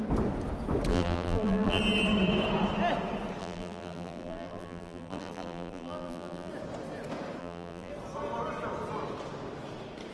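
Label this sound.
whistle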